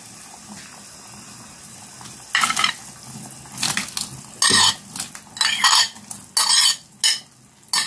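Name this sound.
cookware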